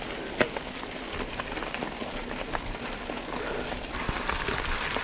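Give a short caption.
Mountain bike tyres rolling on a gravel road.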